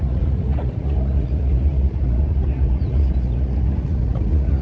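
Steady low rumble of wind buffeting the microphone, with faint voices of people around.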